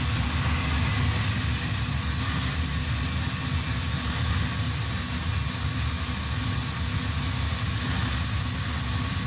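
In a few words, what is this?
angle grinder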